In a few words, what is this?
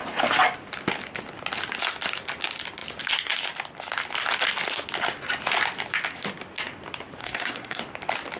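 booster pack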